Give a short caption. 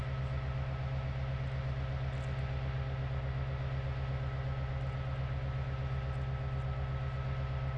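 An engine idling steadily: a constant low hum with a few steady higher tones above it, unchanging throughout.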